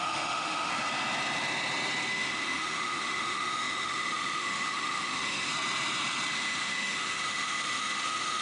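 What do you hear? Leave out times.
Steady high whine of the air turbine on a model LUF 120 fire-fighting tank, a fan rated at 24,000 rpm, blowing water mist from its cannon with an even hiss.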